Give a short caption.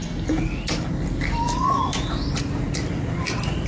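A bird calling.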